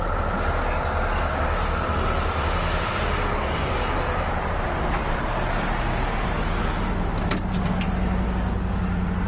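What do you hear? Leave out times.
Interstate traffic rushing past on the roadside, over the steady low hum of an idling diesel truck engine.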